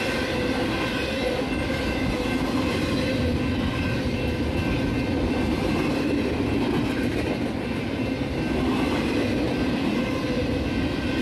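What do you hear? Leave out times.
BNSF intermodal freight cars rolling past at close range: a continuous steady rumble of steel wheels on rail, with several steady high tones ringing above it.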